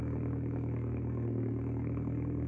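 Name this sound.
car engine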